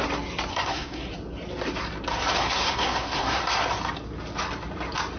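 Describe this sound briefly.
McDonald's cardboard fries carton crinkling and rustling as it is gripped and fries are pulled out by hand, in irregular patches with a few sharp clicks.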